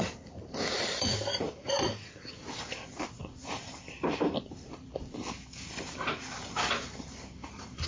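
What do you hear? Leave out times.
Chewing and crunching a mouthful of Peach Cheerios cereal in milk.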